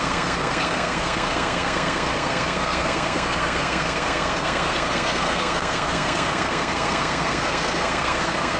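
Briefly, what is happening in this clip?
MAN fire engine's diesel engine idling steadily while the appliance stands waiting to turn out.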